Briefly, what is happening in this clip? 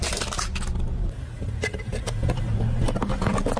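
A car tyre rolling over plastic toys and crushing them, with repeated sharp cracking and snapping of breaking plastic over the car's low engine hum.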